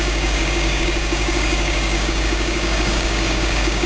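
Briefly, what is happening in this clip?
The freshly rebuilt EJ255 2.5-litre turbocharged flat-four of a 2005 Subaru Legacy GT idling steadily on its first run after a DIY rebuild.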